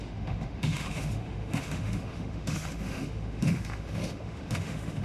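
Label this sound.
cattle hooves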